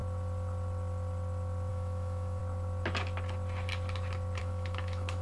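Steady low electrical hum throughout. From about three seconds in it is joined by a run of sharp clicks and crinkles as a plastic bag of stone fishing sinkers is handled.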